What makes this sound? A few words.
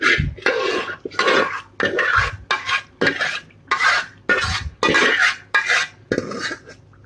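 spoon scraping pot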